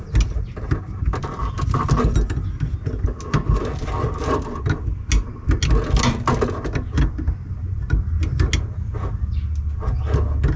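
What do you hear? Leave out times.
Irregular clicks, taps and light metallic clinks of hand tools and plumbing parts as a Teflon-taped threaded fitting is tightened, over a low rumble.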